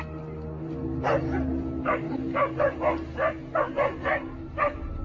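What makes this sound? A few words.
dog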